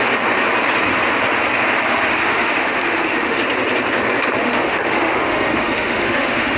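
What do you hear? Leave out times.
Concrete mixer running steadily, its drum churning a clattering load of concrete.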